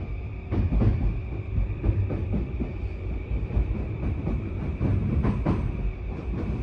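Running sound heard inside an E235-series commuter train car: a steady low rumble of wheels on rail with a steady high-pitched tone, broken by repeated knocks as the wheels pass over rail joints.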